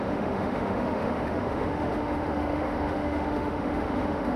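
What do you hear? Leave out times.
Class 47 diesel locomotive passing slowly, its Sulzer twelve-cylinder engine running with a steady, even rumble.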